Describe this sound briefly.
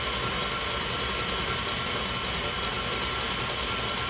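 Electric mixer running steadily at high speed (setting 7), its whisk beating Swiss meringue toward stiff peaks: a steady motor whine.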